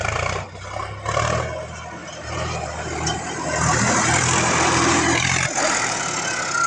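Sonalika Sikander tractor's diesel engine running under load while pulling a rotavator that churns through dry soil, a steady low drone under a harsh, noisy clatter. The low engine tone drops away about five and a half seconds in.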